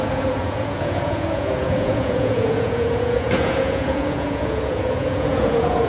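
Steady mechanical hum with a slowly wavering tone, with one sharp crack a little past halfway.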